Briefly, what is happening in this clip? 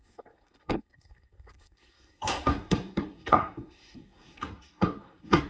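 Baby cot parts knocking and clattering as the white painted wooden panels and rails are handled and fitted together. Two sharp knocks.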